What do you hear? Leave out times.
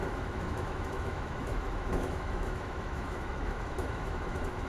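A JR 415 series electric multiple unit running at speed, heard from inside its leading driving car: a steady rumble of wheels on rail with a faint steady hum of a few tones, and scattered clacks throughout.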